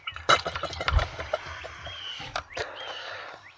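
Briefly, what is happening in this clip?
Turkey baster drawing brake fluid out of a master cylinder reservoir, with squeaks of the rubber bulb and clicks and taps of the plastic tube. A run of short high chirps comes first.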